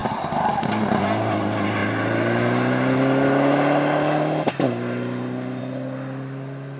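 Subaru Impreza rally car accelerating hard out of a hairpin, its engine note climbing for several seconds. About four and a half seconds in there is a brief sharp break, then the engine holds a steady pitch and fades as the car drives off into the distance.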